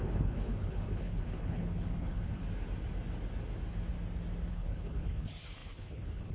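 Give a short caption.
Class 56 diesel locomotive drawing slowly along a station platform, its engine running with a steady low drone under wheel and engine rumble that swells as it passes close.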